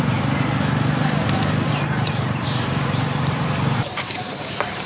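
Outdoor ambience with a low steady hum, changing abruptly about four seconds in to a steady high-pitched drone of insects, with a sharp click shortly after.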